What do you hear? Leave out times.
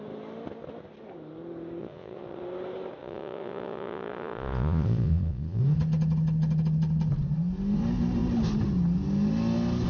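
Big-turbo Volvo 745 on a drag run.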